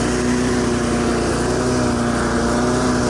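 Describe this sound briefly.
8.5 hp Briggs & Stratton pressure-washer engine on a homemade walk-behind mower, running steadily under load while the deck cuts grass; its pitch holds even throughout.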